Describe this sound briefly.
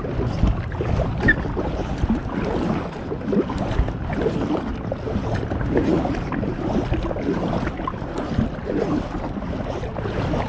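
Paddling an inflatable packraft: double-bladed paddle strokes splashing and dripping.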